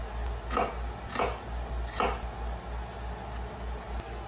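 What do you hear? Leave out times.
Kitchen knife chopping on a wooden cutting board while slicing garlic cloves.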